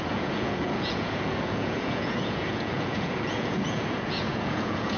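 Steady low outdoor background rumble with a few faint, short bird chirps scattered through it, and one brief soft bump just past the middle.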